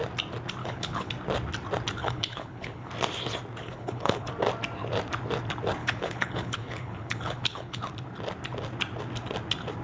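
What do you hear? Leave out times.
Crunching and chewing of raw cucumber: a steady run of wet, crackly chewing with a few louder crisp bites into the cucumber flesh spaced through it.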